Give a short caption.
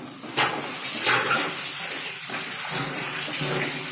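Dough frying in hot oil in a kadhai, a steady sizzle. Several sharp clinks of a steel ladle against the pan break through it.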